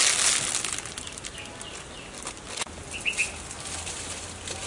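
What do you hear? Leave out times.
Gloved hand squeezing wet grated coconut over a mesh strainer.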